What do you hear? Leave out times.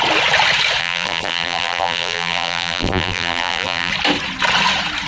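A large school of milkfish thrashing at the water surface in a feeding frenzy.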